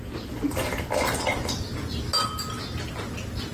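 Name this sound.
cutlery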